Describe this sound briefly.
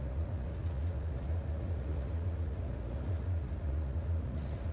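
MAN LE280B 4x4 truck's diesel engine and tyres on a wet road making a steady low drone while cruising.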